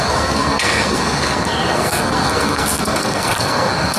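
Steady outdoor background noise with a faint high steady tone, and one sharp click a little under a second in.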